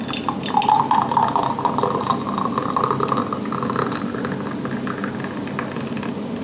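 Thick apricot jam bubbling at the boil in a Thermochef bowl. Quick pops and clicks come thickly for the first few seconds, then it settles to a fainter steady bubbling.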